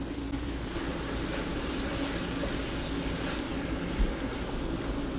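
Pork meatballs and bok choy leaves sizzling in sauce in a skillet as a spatula tosses them, a steady hiss while the leaves wilt, with a light tap about four seconds in.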